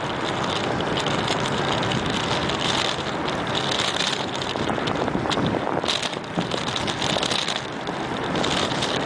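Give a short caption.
Steady rushing wind on the microphone and rolling noise of a bicycle riding along a paved trail, with occasional light knocks and rattles from bumps in the path.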